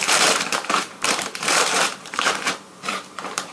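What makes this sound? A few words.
crisp packet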